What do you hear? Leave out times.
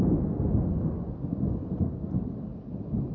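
Thunder from an afternoon thunderstorm.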